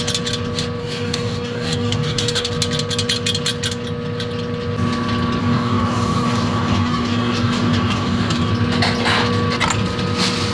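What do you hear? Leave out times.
Steady mechanical hum of running kitchen machinery.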